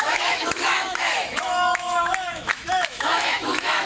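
Crowd of protesters shouting together, several voices overlapping in long held shouts, with sharp hand claps throughout.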